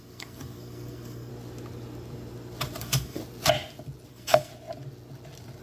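Kitchen knife cutting through apples and knocking on a wooden cutting board: several sharp knocks in the second half, over a steady low hum.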